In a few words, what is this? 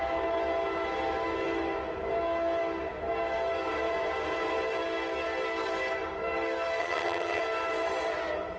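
freight train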